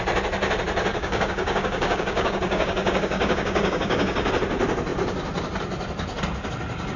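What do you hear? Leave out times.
Stroudley LB&SCR 'Terrier' 0-6-0 tank engine working hard up a steep gradient: rapid, sharp exhaust beats growing steadily louder as it approaches.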